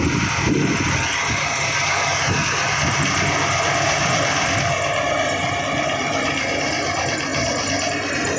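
Self-propelled combine harvester running steadily while cutting standing wheat, its engine and threshing machinery together making a continuous mechanical drone.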